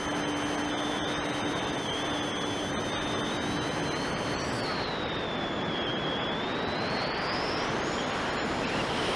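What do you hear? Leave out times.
Air rushing over an onboard camera's microphone under the wing of a fast-flying electric RC glider.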